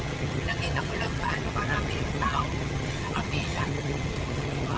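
Steady low road and engine rumble of a moving car, heard from inside the cabin.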